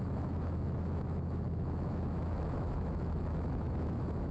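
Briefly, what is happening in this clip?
Motorcycle engine running steadily at cruising speed, mixed with wind rush over the bike-mounted camera's microphone. The sound is loud and unchanging throughout.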